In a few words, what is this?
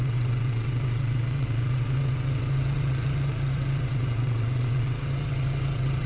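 ATV engine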